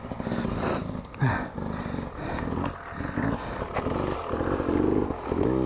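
Dirt bike engine running and revving up and down, its pitch rising and falling.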